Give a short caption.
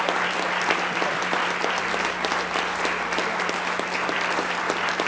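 Large audience clapping, a steady dense patter of many hands.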